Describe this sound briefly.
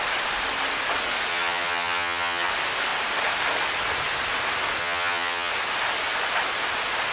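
Steady rainfall: an even hiss of many drops, with an occasional sharper single drop tick.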